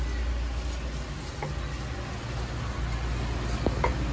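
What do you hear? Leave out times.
Cleaver chopping roast pork on a round chopping block.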